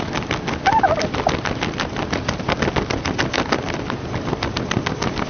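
Paper dollar bills being counted by hand, each note flicked off the stack with a crisp snap, several snaps a second. A brief faint squeak sounds about a second in.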